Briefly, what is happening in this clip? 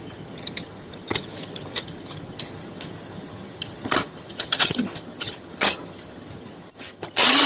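Irregular metallic clicks, taps and rattles of bicycle parts and hand tools being handled.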